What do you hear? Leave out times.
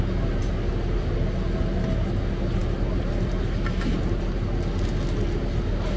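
Steady low mechanical hum with indistinct background voices, and scattered light clinks of a spoon and fork on a plate.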